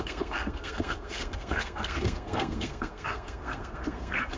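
A dog panting in quick, short breaths while playing. A single sharp knock comes at the very start.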